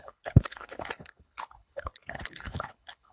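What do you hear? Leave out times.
Black Labrador chewing hand-fed shrimp, quail eggs and broccoli close to the microphone.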